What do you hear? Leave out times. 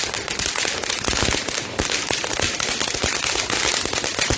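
Crackling fountain (a Ravikannan 'Tweet' mini fountain) firing from the ground.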